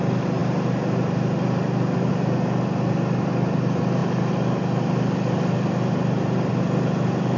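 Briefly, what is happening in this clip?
Hot-water pressure washer running steadily: a constant engine drone under the hiss of high-pressure jets from a rotary surface cleaner spinning over concrete.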